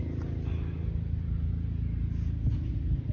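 Steady low mechanical drone, like an engine or motor running nearby, with a couple of faint knocks near the end.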